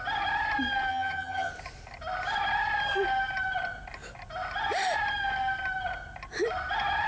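Rooster crowing: four long, drawn-out crows one after another, each slowly falling in pitch, with a sharp louder call in the middle.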